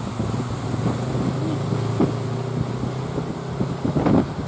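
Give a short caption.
A motor running with a steady low hum, under wind buffeting the microphone and the rush of breaking surf.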